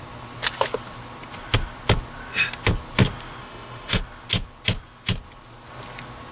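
Hammer blows struck upward against the underside of a floor: a few light taps, then two pairs of sharp blows, then a run of four at about two and a half blows a second.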